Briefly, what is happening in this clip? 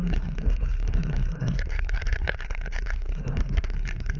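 Steady low rumble of wind on the microphone while riding a bicycle.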